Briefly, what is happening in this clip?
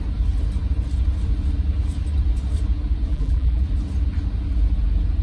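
A steady low rumble fills the tunnel.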